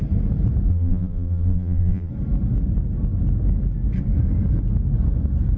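A car driving on a wet road in a tropical storm, heard from inside: a steady low rumble of road and wind noise, with a few short clicks.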